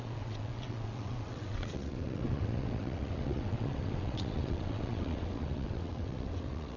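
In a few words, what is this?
dam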